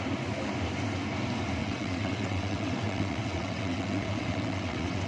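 Kitchen range hood extractor fan running steadily, a low hum under an even rush of air, while spice paste fries and is stirred in a non-stick pan.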